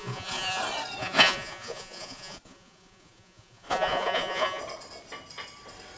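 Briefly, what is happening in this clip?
Metal weight plates clanking as they are put back on a gym rack: about four sharp metallic clanks, each with a short ringing tail.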